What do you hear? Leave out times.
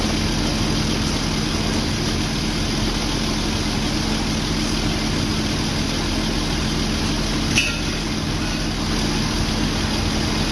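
Vehicle engine idling steadily.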